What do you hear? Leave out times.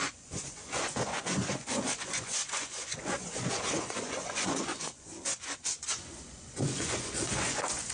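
Wooden beehive frame parts and hive boxes knocking and clattering as they are taken out of a cardboard box and stacked on a table, with cardboard rustling between the knocks.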